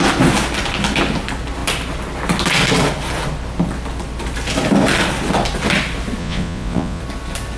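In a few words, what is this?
cardboard box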